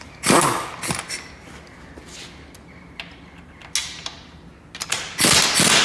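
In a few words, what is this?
power wrench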